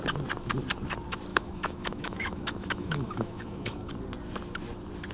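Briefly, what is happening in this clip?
A hand stroking and scratching a cat's fur close to the microphone: irregular soft crackles and clicks, over a low steady hum.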